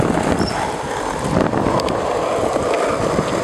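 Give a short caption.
Skateboard and inline-skate wheels rolling over asphalt, a continuous rough rolling noise.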